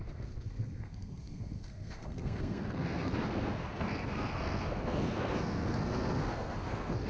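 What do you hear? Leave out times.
Wind rushing over an action camera's microphone during a ski descent, mixed with the hiss of skis sliding over snow.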